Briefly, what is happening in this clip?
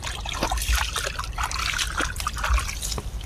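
Feet wading and splashing through shallow muddy water, with water sloshing and trickling.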